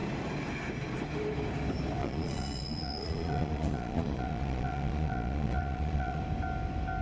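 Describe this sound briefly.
Japanese level-crossing alarm ringing in a fast, evenly repeating tone while a KiHa 47 diesel railcar rumbles up and passes close by, its wheels clattering over the rail joints.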